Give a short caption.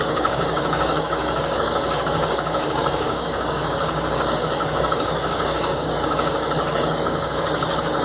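Crawler-mounted anchor drilling rig running steadily, its engine and hydraulics driving the cased drilling without a break.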